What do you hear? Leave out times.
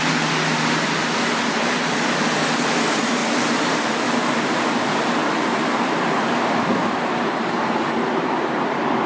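Rubber-tyred Montreal Metro train pulling out of a station: the traction motors give a rising whine as it speeds up.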